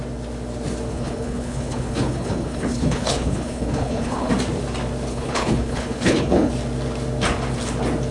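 Irregular footsteps and light knocks, roughly one a second, over a steady low electrical hum.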